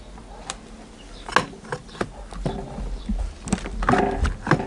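Sharp clicks and clatter of a long drill bit being fitted into a rotary hammer drill's chuck, the loudest click about one and a half seconds in; the drill itself is not running.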